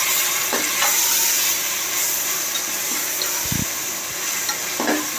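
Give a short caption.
Tomatoes, chillies and ginger-garlic paste sizzling in hot oil in a pan.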